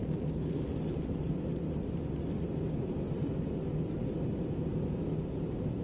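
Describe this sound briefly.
Steady roar of an Airbus A320's engines and rushing air heard inside the passenger cabin while the jet climbs through cloud after takeoff, a deep even rumble with a constant low drone and no change in level.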